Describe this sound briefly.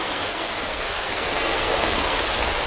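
Sea waves washing onto a beach.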